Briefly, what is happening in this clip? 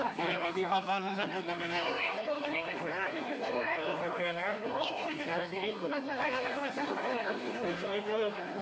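Many people talking at once around dining tables: a steady hubbub of overlapping conversation in which no single voice can be made out.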